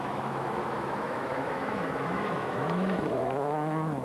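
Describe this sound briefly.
Rally car at full speed on a gravel stage.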